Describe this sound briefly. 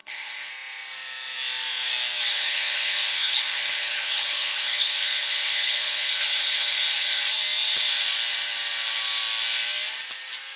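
Electric scroll saw running and cutting a small block of wood: a steady motor buzz under the rasp of the blade.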